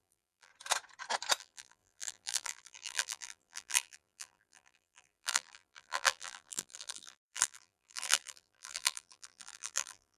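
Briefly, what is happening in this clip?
Plastic parts of a DX Go-Buster Ace transforming robot toy clicking, snapping and scraping as they are folded and locked by hand from car mode toward robot mode. It is an irregular run of sharp clicks with stretches of rubbing and rattling between short pauses.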